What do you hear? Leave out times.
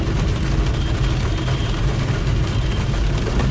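A car driving on a rain-wet road: a steady low rumble of engine and road noise, with an even hiss of tyres on the wet surface.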